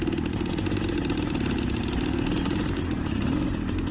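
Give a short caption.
Two-stroke engine of a 2012 Gas Gas EC 250 enduro bike under way, its revs rising and falling again and again as it is ridden. The bike is jetted very rich, which the rider says makes it oil up its spark plug when it runs at low revs.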